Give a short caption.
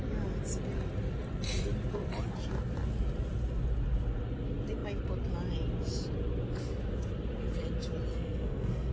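Steady low rumble of road and engine noise inside a moving car.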